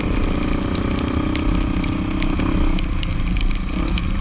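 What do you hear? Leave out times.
Small motorcycle engine running at a steady cruise on a dirt road, heard from the bike itself, its note shifting a little as the speed changes, with wind noise on the microphone.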